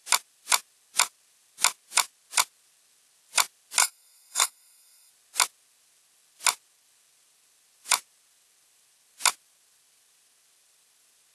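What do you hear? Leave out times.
Computer mouse clicking.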